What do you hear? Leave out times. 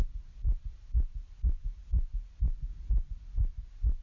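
A human heartbeat, a steady rhythm of low thumps, from a heart recovering after exercise.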